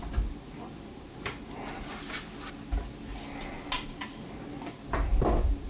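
Handling noises from a metal-cased power supply box: scattered light knocks and rattles, then two louder clunks near the end as it is set down on the mat.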